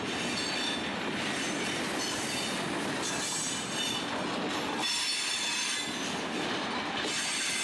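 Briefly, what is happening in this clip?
A long freight train of hopper wagons rolling past close by: a loud, steady rumble of steel wheels on the rails.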